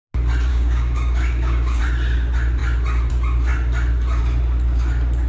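Caged rosellas, an eastern and a crimson rosella, giving a run of short chattering calls for a few seconds over a steady low hum.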